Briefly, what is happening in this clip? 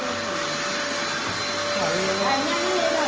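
Euro Fine EF6239 1000-watt handheld vacuum cleaner running steadily, its motor giving a thin high whine over the rush of suction through the hose and brush nozzle.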